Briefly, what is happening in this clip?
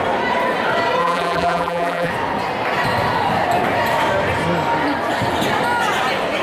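Indoor basketball game: the ball bouncing on the hardwood court among players' and spectators' voices and crowd chatter, all echoing in a large gym.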